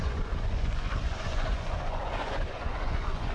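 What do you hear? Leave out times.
Carriages of a train hauled by Beyer-Garratt steam locomotive 6029 running along the line, loud and steady: the rumble and clickety-clack of wheels on the rails.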